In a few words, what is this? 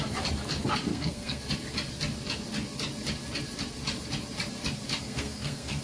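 dog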